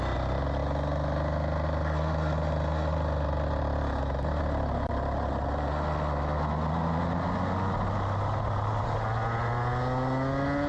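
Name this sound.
kart engine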